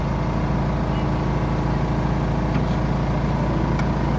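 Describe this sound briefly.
Miniature train running along its track, heard from a passenger car: the locomotive #2502's engine gives a steady drone with several held tones, and a few light clicks come through now and then.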